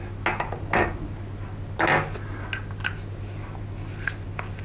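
Small metal clicks and clinks from handling a model glow engine's carburettor body and its small fittings, several separate taps with a louder clink about two seconds in.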